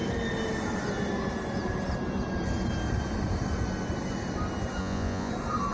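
Pilatus PC-12's turboprop engine running at taxi power: a steady whine made of several high tones that slowly drift down in pitch, over a broad rushing noise from the propeller.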